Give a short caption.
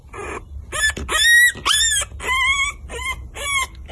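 Newborn French bulldog puppy crying: a string of short, high-pitched squeals and whines, each rising and falling in pitch.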